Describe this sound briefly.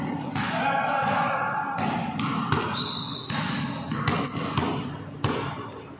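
Basketball bouncing on a wooden gym floor, with a few sharp knocks, during play in a large, echoing sports hall.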